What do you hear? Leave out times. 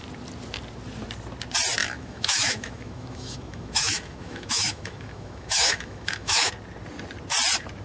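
Aerosol spray-paint can spraying in bursts.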